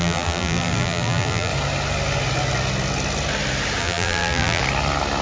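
Diesel tractor engine running steadily and loud.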